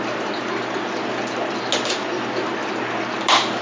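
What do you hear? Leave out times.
King crab leg shell cracked apart by hand.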